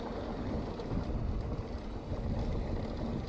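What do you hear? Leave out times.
Wind rushing over the microphone and mountain bike tyres rolling over bare rock on a descent, a steady rumbling noise with a few light clicks from the bike.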